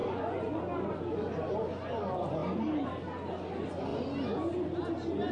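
Spectators chatting: several voices talking over one another at once, none standing out as one speaker.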